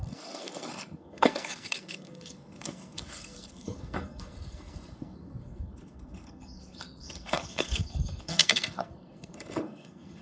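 Scattered light knocks and rustling of bowls being handled and set down on a glass tabletop, with a denser burst of clicks and rustle near the end.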